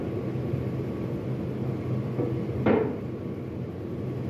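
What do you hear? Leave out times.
Steady hum of factory machinery.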